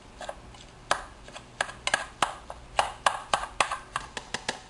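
Spatula chopping raw ground beef into small pieces in a frying pan, knocking against the pan: an irregular run of sharp clicks starting about a second in.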